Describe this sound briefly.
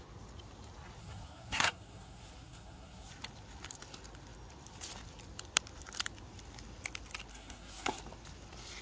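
Blocks of gym chalk being crushed and broken by hand: a soft crumbling crunch with scattered sharp cracks.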